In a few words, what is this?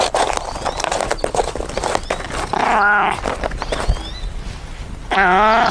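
cat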